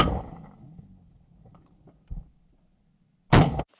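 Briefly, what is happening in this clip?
Shotgun blasts from several hunters firing at passing Canada geese: about a dozen shots in quick bursts of two or three, with geese honking between them.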